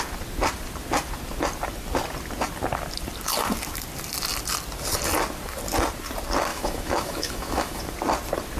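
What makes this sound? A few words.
chewing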